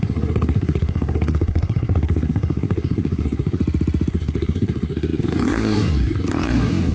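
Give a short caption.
BMW G310RR's single-cylinder engine, breathing through an aftermarket full exhaust system, idles steadily.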